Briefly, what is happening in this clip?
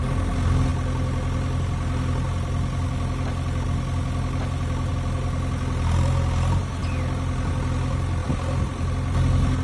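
Tractor engine idling steadily, a low even rumble that keeps the same pitch with only slight swells in level.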